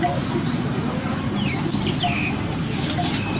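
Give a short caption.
Chickens clucking and small birds chirping, over a steady low background rumble. A cleaver scrapes faintly a few times as it scoops pulp from a halved Feroniella lucida fruit.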